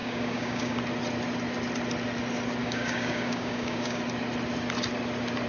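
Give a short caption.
Scattered light clicks and taps of hands handling trading cards and their packaging, over a steady low hum.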